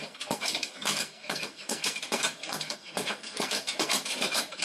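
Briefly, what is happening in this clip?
Speed bag being punched in a fast, steady rattle of hits.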